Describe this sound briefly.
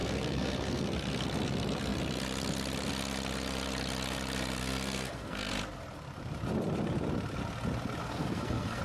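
Fiat 850 4×4 tractor's diesel engine running steadily as the tractor drives across soft soil, its note shifting in pitch a few times.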